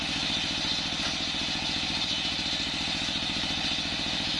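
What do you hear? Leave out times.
Diesel engine driving a large circular saw blade, running steadily under load as the blade rips a coconut log lengthwise into planks, with a high whine from the spinning blade over the engine's low drone.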